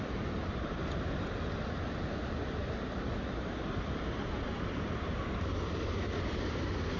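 The steady roar of Niagara Falls: a constant rushing noise with a deep rumble underneath, growing a little louder near the end.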